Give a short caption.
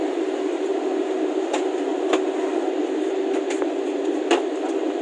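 Steady hum inside a parked airliner's cabin, with a constant tone running through it and a few light clicks.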